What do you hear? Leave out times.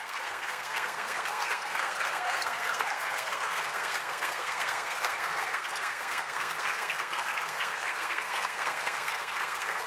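A large crowd applauding: dense, steady clapping.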